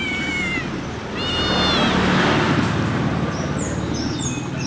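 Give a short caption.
A stray cat meowing.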